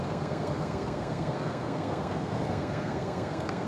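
Steady cabin noise inside a Boeing 747-8I on final approach with flaps extended: the even rush of airflow over the airframe and the hum of its GEnx engines, with no changes in level.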